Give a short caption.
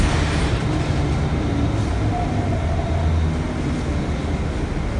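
Cummins L9 inline-six diesel engine and ZF EcoLife transmission of a 2019 Nova Bus LFS heard from inside the cabin while the bus is under way.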